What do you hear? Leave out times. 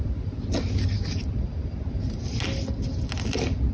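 A few sharp snips and clicks of scissors cutting a plant stem and leaves, against near silence.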